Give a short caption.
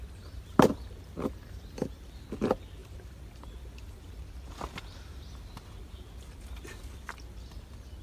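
Stones knocking and clacking against each other as they are lifted and set in place to make steps.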